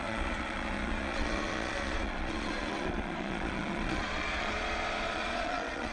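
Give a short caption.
Suzuki GSX-R750 SRAD's inline-four engine at racing speed, heard close to its exhaust silencer: the note climbs and falls again and again as the rider works through the gears, with sharp dips at gear changes, over steady wind rush.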